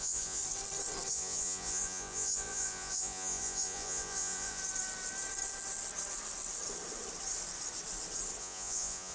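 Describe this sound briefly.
Meadow crickets and grasshoppers chirping in rapid, high-pitched pulses, with a flying insect's steady buzzing hum coming and going.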